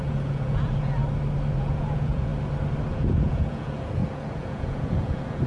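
Idling car engine heard from inside the cabin, a steady low hum, with a brief low thump about three seconds in as the car door is opened.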